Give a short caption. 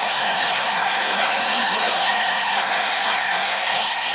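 Hand-held hair blow dryer running steadily.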